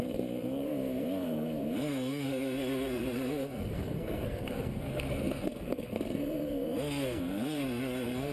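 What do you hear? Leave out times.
Yamaha YZ250 two-stroke dirt bike engine ridden hard, its pitch rising and falling again and again as the throttle is opened and rolled off, with several climbs through the revs.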